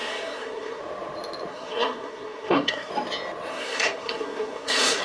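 Several small, sharp taps and clicks of a steel ruler and a marker against a stainless steel oven pan while it is measured and marked, with a brief scratch of the marker near the end, over a faint steady hum.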